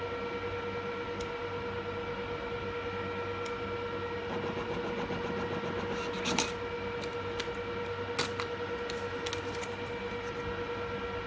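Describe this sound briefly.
Touchscreen queue ticket dispenser with its built-in ticket printer: a steady electrical hum with a high whine and scattered light clicks.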